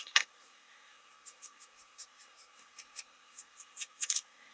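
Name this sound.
scissors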